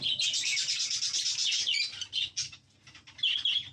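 Budgerigars chattering in a fast run of high, rapid chirps. The chatter breaks off briefly about three seconds in, then resumes.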